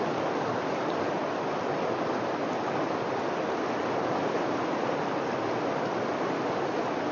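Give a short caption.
River rapids running over rocks: a steady, unbroken rush of white water.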